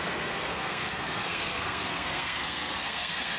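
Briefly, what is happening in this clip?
Antonov An-225 Mriya's six turbofan engines, loud and steady as the aircraft flies low overhead.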